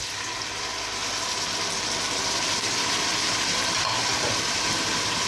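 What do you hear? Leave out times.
Diced vegetables frying in oil in a stainless steel pot.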